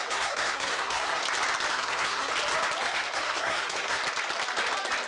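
Audience applauding: many people clapping, steady and dense.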